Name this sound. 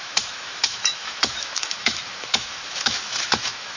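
wood chopping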